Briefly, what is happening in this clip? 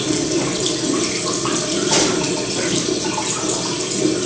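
Steady running water, a continuous rushing with no break.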